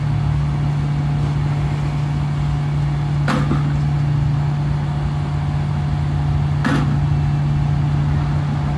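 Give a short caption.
Idling vehicle engine: a steady low hum, with a few sharp knocks and clunks through it.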